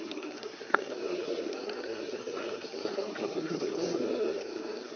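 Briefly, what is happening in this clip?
Underwater sea ambience picked up by a camera below the surface.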